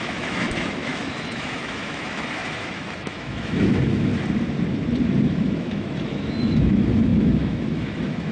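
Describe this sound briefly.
Heavy thunderstorm rain pattering steadily on a window.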